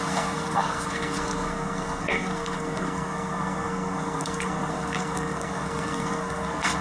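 A ladle scooping stew out of a cast-iron Dutch oven, with wet squishing and dripping and a few sharp clinks of the ladle on the pot, the loudest about two seconds in. A steady low hum sits underneath.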